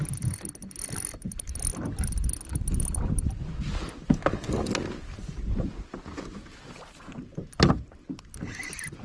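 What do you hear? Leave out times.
Handling noise on a fishing kayak: water sloshing against the hull, gusts on the action camera's microphone, and scattered knocks and mechanical clicks from gear on the kayak.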